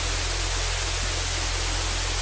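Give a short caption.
Loud, steady hiss like white noise or static, unchanging throughout, with a low hum underneath.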